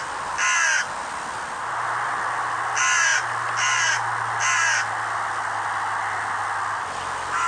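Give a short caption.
A crow cawing: seven short, harsh calls at irregular intervals, two of them in quick pairs, over a steady background hiss.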